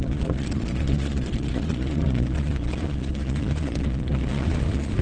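Inside a car driving on a wet road in heavy rain: steady engine and tyre rumble with the hiss of tyres on water, and rain pattering on the roof and windscreen.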